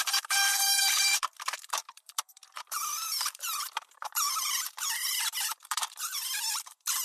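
Cordless power saw cutting through old floorboards: a high whine about half a second in, then a run of short, harsh cuts, with knocks and clatter of wood pieces in between.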